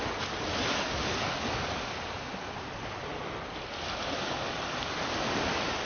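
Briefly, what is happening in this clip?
Small surf waves breaking and washing up onto a sandy beach.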